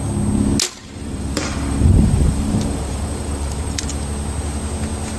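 A 2008 Elite GTO compound bow of about 72 pounds draw weight shot once: a sharp crack of the string at release about half a second in, a lighter click just after, then a dull low thud about a second later. Moleskin on the rest's launcher blades keeps the arrow from rattling as it leaves.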